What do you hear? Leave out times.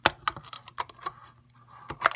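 Store-bought fudge slime being poked, squeezed and pulled by hand, giving irregular sticky clicks and crackling squishes.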